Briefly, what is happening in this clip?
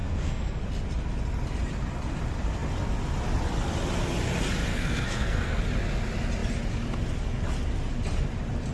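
Freight train of open wagons rolling past close by: a steady low rumble of wheels on the rails with scattered clicks and knocks.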